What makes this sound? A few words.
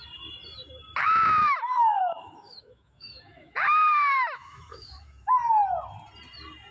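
human cries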